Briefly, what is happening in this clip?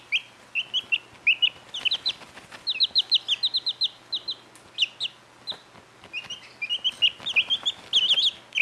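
Young chicks peeping, many short high calls in quick runs, with rustling of feathers and towel as they scratch, roll and flap in a dust-bath on a bath towel.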